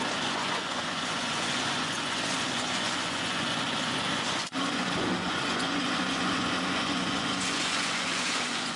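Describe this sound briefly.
Diesel engine of a Caterpillar 349E hydraulic excavator running steadily under load while its Demarec DLD-45 demolition shear works on a brick building, with a few sharp knocks and cracks from the demolition.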